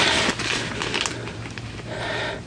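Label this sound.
plastic bag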